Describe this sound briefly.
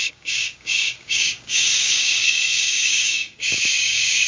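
A man shushing, "shh" over and over.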